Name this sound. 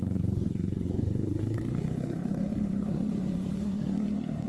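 vehicle engine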